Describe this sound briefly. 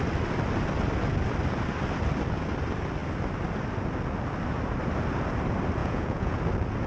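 Porsche 911 Carrera S flat-six engine under throttle at track speed, mixed with heavy wind buffeting on an outside-mounted camera's microphone.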